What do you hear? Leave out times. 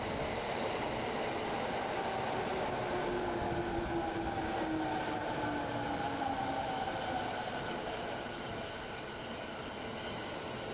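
An E217-series electric commuter train pulling in alongside a station platform.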